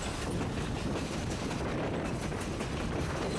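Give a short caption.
Passenger train coaches' steel wheels rolling over the rails: a steady rumble with a fast clickety-clack of wheels over rail joints.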